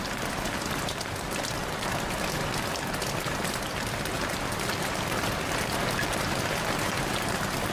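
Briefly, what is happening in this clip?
Steady rainfall.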